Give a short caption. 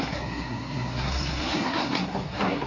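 Tracked excavator's diesel engine running under hydraulic load while its demolition crusher shears bite into and break up an arched masonry drainage channel, with irregular cracking and crunching of the broken masonry over the steady engine drone.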